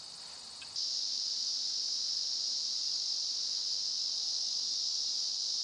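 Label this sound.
insects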